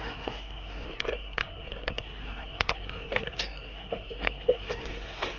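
Scattered sharp clicks and knocks, a dozen or so at irregular intervals, the loudest a close pair about two and a half seconds in, over a steady high-pitched chorus in the background.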